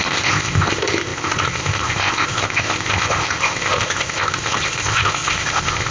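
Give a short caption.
Rain falling, heard as a faint steady hiss with many scattered drops ticking.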